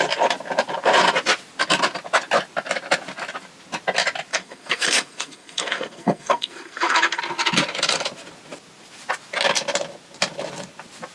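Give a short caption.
Hand assembly of 3D-printed PLA plastic parts with metal screws: irregular clicks, taps and short scraping sounds as the plastic pieces, knurled thumbscrews and bolts are handled and fitted together.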